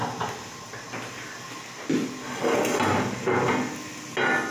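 Clanks and knocks of a nonstick frying pan being shifted and tilted on a gas stove's metal grate, four sharp hits in the second half, the loudest near the end.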